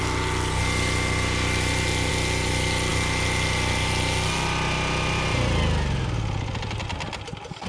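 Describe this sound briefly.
Champion 4750/3800 portable generator engine running steadily under load.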